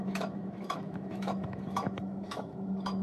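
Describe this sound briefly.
Mountain coaster cart running along its steel rail, with a steady low hum and rapid, irregular clicking and rattling from the wheels and track.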